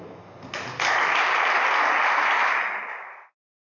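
Audience applauding: a few scattered claps, then full applause about a second in, which cuts off suddenly shortly before the end.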